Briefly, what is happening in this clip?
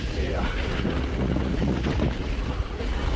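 Wind buffeting the camera's microphone over the rattle and knocks of a mountain bike's tyres, chain and suspension on a rough, muddy downhill trail. The noise is steady and loud.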